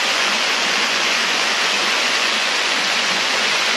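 Mountain stream water pouring over a small cascade close by, a steady rushing hiss with no change throughout.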